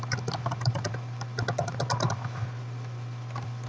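Typing on a computer keyboard: two short runs of quick keystrokes about half a second apart, over a steady low hum.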